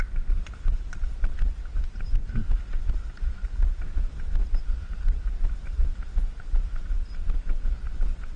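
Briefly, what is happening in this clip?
Running strides jolting a body-worn camera.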